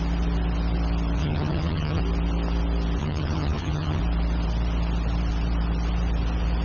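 Steady hum with hiss from an old film soundtrack, unchanging throughout, with no other sound.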